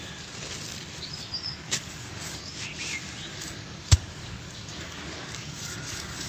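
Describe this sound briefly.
Dry, dusty sand clumps crushed and crumbled between bare hands.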